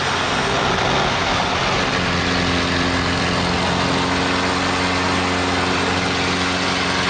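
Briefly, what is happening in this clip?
Laser 230 aerobatic monoplane's piston engine and propeller running steadily under a heavy rush of wind noise.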